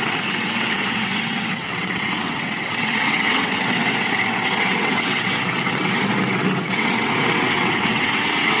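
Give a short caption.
Several demolition derby car engines running at once, revving up and down as the cars push and ram one another.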